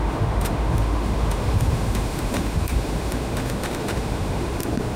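Steady low background noise with scattered sharp clicks and ticks, the loudest about three seconds in and a small cluster near the end; the saw is not running.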